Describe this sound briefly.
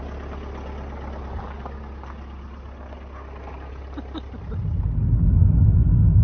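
Car engine idling with a steady low hum.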